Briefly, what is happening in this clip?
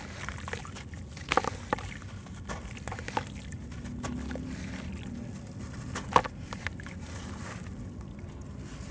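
Wet sand-cement lump crushed by hand, crumbling into a shallow pool of water: a steady gritty crunching with scattered sharper crackles and small sloshes as pieces drop in.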